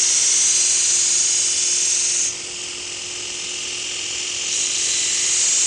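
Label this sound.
belt grinder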